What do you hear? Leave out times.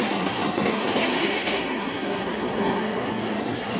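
Street traffic over a steady hum.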